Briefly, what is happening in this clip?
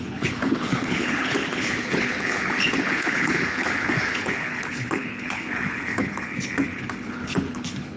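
Table tennis rally.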